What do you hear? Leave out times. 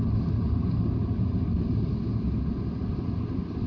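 Steady low rumble of a combine harvester and tractor at work, with wind noise on the microphone.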